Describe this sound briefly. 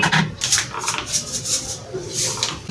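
Hand potato masher pressing boiled potatoes in a stainless steel bowl.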